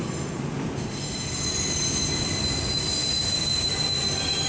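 New York City subway trains running on elevated track: a steady rumble with a high, steady wheel squeal of steel wheels on the rails setting in about a second in.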